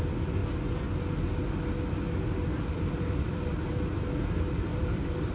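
Airbus A319 cabin noise in flight: a steady low rumble of the engines and the air rushing past, with a thin, steady hum running through it.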